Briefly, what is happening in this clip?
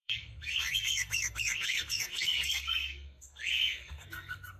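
Several cockatiels calling and chirping at once, a dense run of repeated high-pitched calls.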